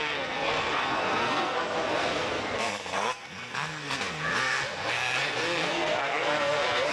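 Several 250cc two-stroke motocross motorcycles racing, their engines revving up and down as they are throttled through the turns. Around the middle the sound dips briefly, then one engine note falls and climbs again as a bike passes close.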